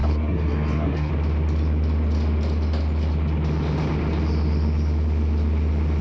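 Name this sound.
ship engine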